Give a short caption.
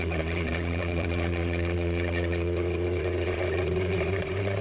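Joyner dune buggy engine, breathing through a Weber 45 DCOE carburettor and a big-tube header, running under load while driving across sand. Its pitch rises and falls gently with the throttle.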